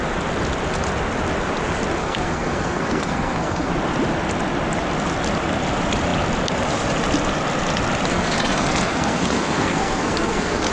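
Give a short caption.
Steady rushing wind noise buffeting the microphone, with a few faint clicks.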